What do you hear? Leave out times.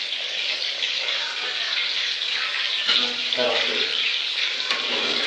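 A steady crackling hiss throughout.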